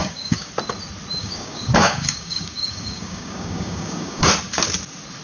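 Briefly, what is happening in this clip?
Helko Werk Tasmanian axe striking and splitting firewood rounds: a long series of sharp separate wooden cracks, some in quick clusters as split pieces knock together. Faint small bird chirps in the background.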